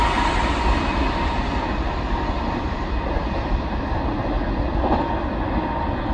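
Kintetsu electric train receding after passing, its running noise dropping off at once to a steady distant rumble with a faint thin whine. The higher sounds slowly fade away.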